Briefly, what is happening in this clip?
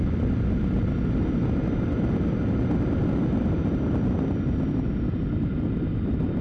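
Motorcycle running steadily at road speed, its engine mixed with a loud, continuous low rumble of wind on the mounted camera's microphone.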